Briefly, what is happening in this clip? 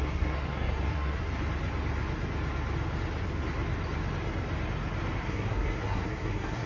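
Engine and road noise of a truck or similar large vehicle, heard from inside its cab while driving, a steady deep drone with no clear changes.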